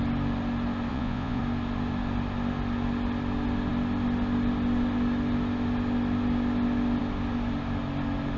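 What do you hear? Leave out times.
Yamaha Cygnus 125 cc single-cylinder scooter engine running at steady cruising speed, with wind and tyre noise, in a road tunnel.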